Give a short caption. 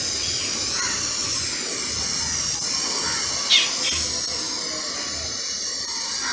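Aerosol spray-paint can hissing steadily as paint is sprayed onto sheet-metal fence pickets.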